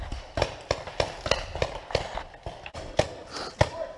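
Running footsteps crunching over dry leaf litter, about three steps a second, with the jolts of the moving camera.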